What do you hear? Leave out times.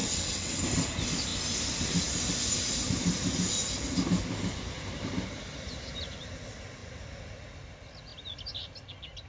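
Electric multiple-unit passenger train passing on the rails.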